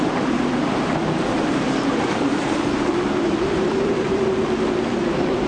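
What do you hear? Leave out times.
Yamaha 175 hp outboard on a center-console boat running at speed, its engine tone slowly climbing over the hiss of the wake and wind.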